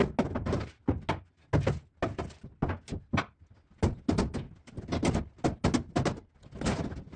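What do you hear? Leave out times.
Many irregular thuds and knocks of furniture and household junk being moved, dropped and thrown about while a room is cleared out.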